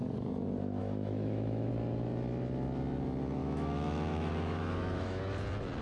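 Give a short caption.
Yamaha R15 V3 motorcycle engine at track speed, revs climbing and falling several times with gear changes.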